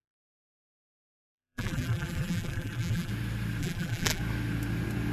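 Dead silence for almost two seconds, then a car's steady low running hum heard from inside its cabin starts abruptly, with a single sharp click about four seconds in.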